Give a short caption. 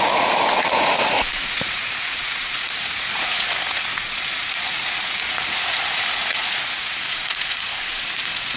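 Meat and eggs frying in a frying pan, a steady sizzle with scattered sharp pops.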